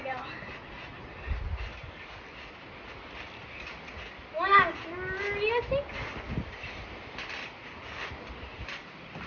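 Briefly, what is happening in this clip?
Thumps and rattles of a backyard trampoline and a basketball as the ball is bounced and shot at a trampoline-mounted hoop.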